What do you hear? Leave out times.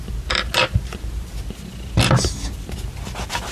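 Pencil sketching on paper: a few short scratchy strokes.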